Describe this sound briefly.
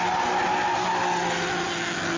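Drift car engine held at steady high revs while its tyres squeal and spin in a sustained slide.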